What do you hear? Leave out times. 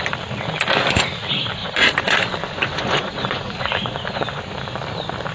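Shells clacking against each other and a metal pot as a ladle stirs boiled mixed shellfish in bubbling broth.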